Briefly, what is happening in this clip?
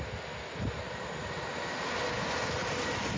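Northern passenger train passing close along the platform.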